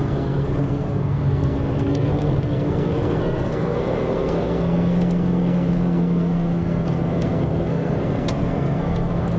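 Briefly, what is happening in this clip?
Supercharged 1.6-litre four-cylinder engine of a 2003 Mini Cooper S (R53) running hard on a race track, heard from inside the cabin.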